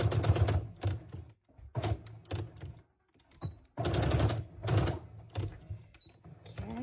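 Brother domestic sewing machine stitching a fabric apron tie down: a fast, even run of stitches that stops about a second in, then a few shorter runs, the longest about four seconds in.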